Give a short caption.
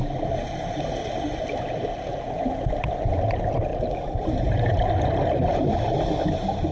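Scuba divers breathing underwater, heard through a GoPro's waterproof housing.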